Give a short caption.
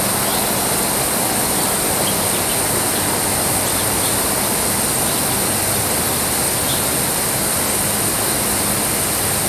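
Steady summer rain shower with wind, falling on grass as an even hiss with short high ticks over it.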